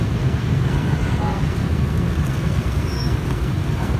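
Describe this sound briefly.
Steady low rumble of street traffic, with a few scattered voices talking in the background.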